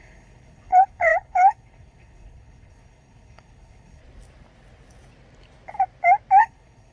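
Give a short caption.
Domestic white turkeys calling.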